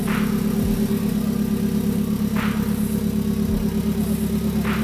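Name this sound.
car engine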